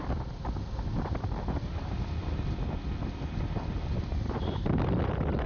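Wind buffeting the microphone over the low rumble of a moving vehicle as the camera rides along a road. It gets louder about four and a half seconds in.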